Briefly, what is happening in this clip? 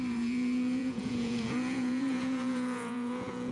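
Citroën C2 rally car driven hard, its engine revving up and dropping back again and again through gear changes and corners.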